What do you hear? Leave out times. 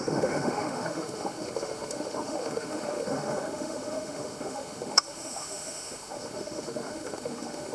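Scuba diver's exhaled bubbles from the regulator, underwater.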